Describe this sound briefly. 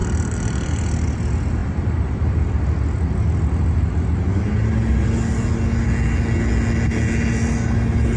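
Engine noise from passing traffic over a steady low rumble.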